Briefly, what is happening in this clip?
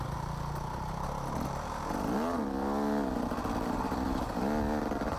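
Enduro dirt bike engine running close up while under way, its revs rising and falling several times.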